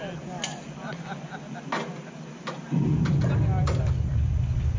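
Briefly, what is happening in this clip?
Distant voices across the field with a few sharp knocks.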